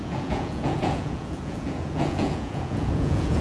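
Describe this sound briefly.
A new CRRC-built MBTA Orange Line subway car running, heard from inside the car: a steady low rumble.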